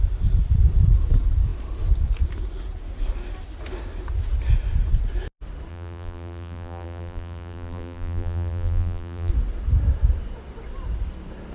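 A chorus of tropical insects giving a steady high-pitched buzzing trill, joined by a second, pulsing insect call partway through. Irregular low rumbles come and go, and the sound cuts out for an instant about five and a half seconds in.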